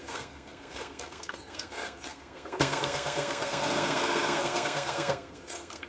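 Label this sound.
sewing machine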